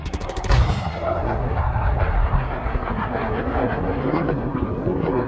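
Rapid, continuous machine-gun-like gunfire, with a heavier blast about half a second in.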